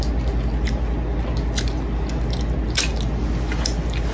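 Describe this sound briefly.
Close-up sounds of a person chewing food: wet smacks and small clicks of the mouth.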